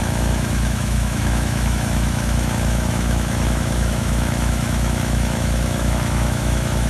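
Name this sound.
aircraft engine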